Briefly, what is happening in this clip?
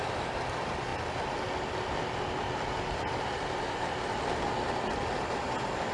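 Honda Vario 125 scooter cruising at a steady speed: its single-cylinder engine running under the rush of wind and road noise, steady and fairly quiet.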